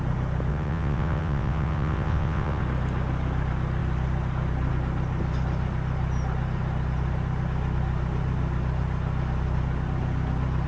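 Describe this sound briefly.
Narrowboat engine running steadily at low speed, with a constant low hum.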